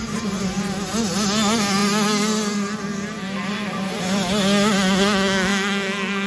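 85cc two-stroke motocross bike engine revving up and down with the throttle, its buzzing pitch wavering every second or so.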